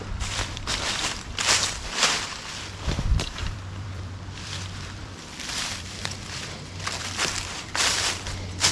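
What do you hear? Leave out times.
Footsteps crunching and rustling through a deep layer of dry fallen leaves on a forest floor, at a steady walking pace.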